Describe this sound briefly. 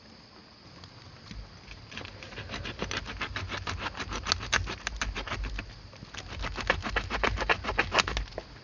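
A steady high insect trill from the night forest.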